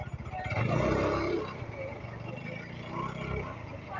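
A motor scooter's small engine running close by with a steady low beat, louder for a moment about a second in, under people's voices.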